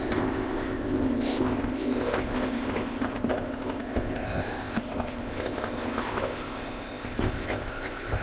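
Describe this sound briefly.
Steady vehicle running noise: a low hum and rumble with scattered rattles and clicks.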